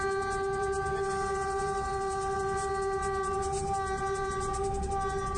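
Diesel locomotive's horn, heard from the cab, held in one long, steady single-note blast. It is sounded as the train nears a level crossing. The locomotive's running rumble lies underneath.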